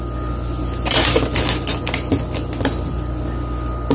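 A spoon stirring thick cream of wheat, knocking and scraping against the pot in a quick run of about a dozen clicks from about a second in to nearly three seconds in.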